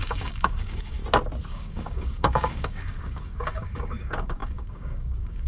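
Scattered sharp clicks and knocks of sticks and embers being worked at an open wood fire under an iron griddle, over a steady low rumble, with livestock bleating in the background.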